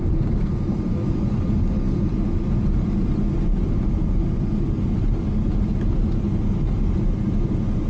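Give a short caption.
Steady engine and airflow drone heard inside the cabin of a Boeing 777-300ER with GE90 engines: a low rumble carrying a few constant hums, with no sudden changes.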